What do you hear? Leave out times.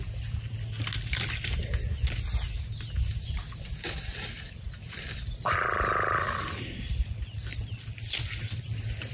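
Elephants browsing on acacia: scattered sharp cracks of twigs snapping and leaves rustling as trunks pull at the branches, over a low continuous rumble.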